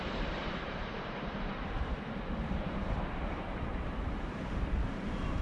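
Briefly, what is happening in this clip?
Boeing 777-346 airliner on final approach, its jet engine noise swelling as it passes low overhead.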